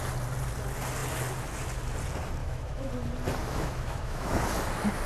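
Continuous rustling and crinkling of a black plastic liner and a woven plastic sack being handled and pulled open while packs of clothing are dug out.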